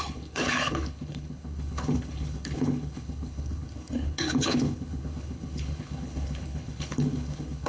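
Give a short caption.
Metal ladle stirring and scraping thick, wet prawn masala in a metal pressure cooker pot, mixing in mint-coriander paste: irregular wet scrapes and clinks against the pot. A steady low hum runs underneath.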